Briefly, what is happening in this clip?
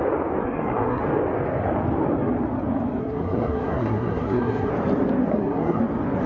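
JF-17 Thunder fighter's single RD-93 turbofan roaring as the jet flies display manoeuvres: a steady, loud rushing jet noise with no breaks.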